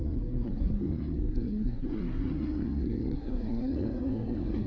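Gravel bike coasting fast downhill on asphalt: heavy wind rush on the microphone with a steady buzzing hum from the bike whose pitch follows road speed, dipping briefly about one and a half seconds in.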